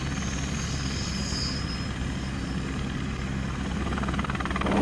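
Helicopter running steadily overhead with a rapid, even rotor chop, growing louder near the end.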